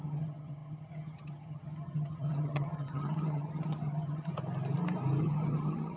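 Computer keyboard typing: a few scattered key clicks over a steady low hum.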